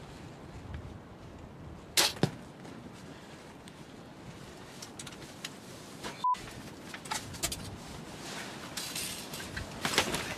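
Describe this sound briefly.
A bow shot at a turkey.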